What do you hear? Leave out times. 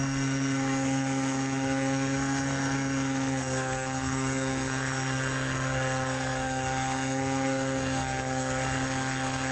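Electric motor and propeller of a model airplane running in flight.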